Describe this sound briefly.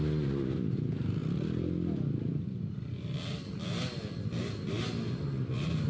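Trail motorcycle engine revving up and down as it is ridden, its pitch rising and falling again and again with the throttle.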